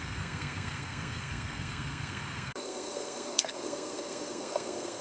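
Steady hiss of room noise whose low rumble cuts out abruptly about halfway through, with one light tap of a metal spoon against the baking dish a little after.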